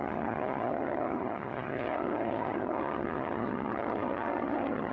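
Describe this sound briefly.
Jet aircraft in flight: loud, steady engine noise.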